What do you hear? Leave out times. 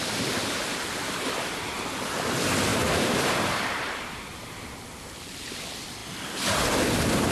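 Small waves breaking and washing up a fine pebble beach.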